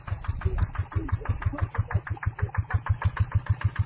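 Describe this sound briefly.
Single-cylinder diesel engine of a two-wheel hand tractor running steadily, with a rapid, even chugging beat.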